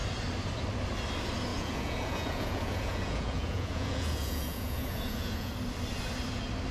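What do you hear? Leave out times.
A double-stack intermodal freight train's well cars rolling past at about 44 mph: a loud, continuous rumble of steel wheels on rail.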